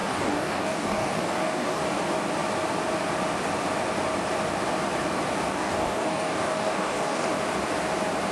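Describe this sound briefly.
Steady rushing air noise of a ventilation blower.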